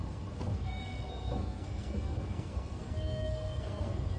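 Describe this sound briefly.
Mitsubishi down escalator running: a steady low rumble from the moving steps and drive, with scattered light clicks and a few short, faint high tones.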